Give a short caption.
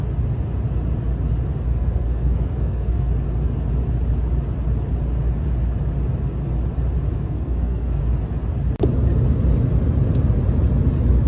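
Steady low rumble of a Kyushu Shinkansen 800 series train running, heard inside the passenger cabin.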